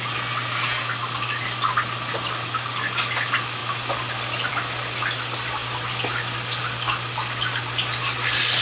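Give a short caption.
Sump pump running with a steady electric hum and dripping water.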